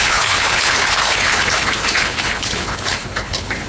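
Scattered audience applause, faint and dying away over a few seconds.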